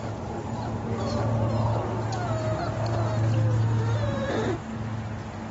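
A puppy whining in high, wavering cries that rise and fall, over a steady low hum.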